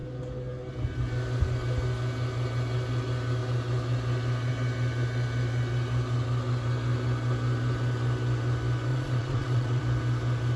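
American Standard garbage disposal running with a steady, loud motor hum. About a second in, a rushing wash builds as a full sink of water pours down through the unit, running it under load.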